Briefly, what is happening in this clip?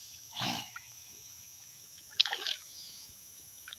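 Light splashing and sloshing of shallow river water, with scattered short knocks and scrapes.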